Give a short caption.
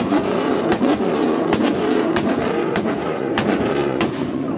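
Muscle-car engines held on a two-step launch limiter, revving hard against the limiter with rapid popping and banging from the exhaust.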